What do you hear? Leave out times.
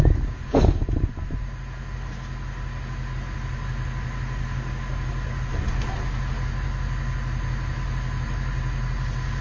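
Bucket truck engine idling steadily.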